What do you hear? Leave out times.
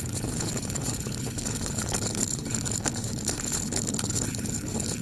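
Diesel engine of a Seddon Atkinson lorry running close behind a bicycle, a steady low rumble mixed with road and wind noise.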